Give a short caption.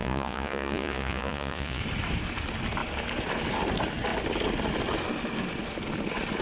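Mountain bike riding down a dirt trail: wind buffeting the bike-mounted camera's microphone over a steady rush of tyre noise, with frequent small rattles and knocks from the bike on rough ground.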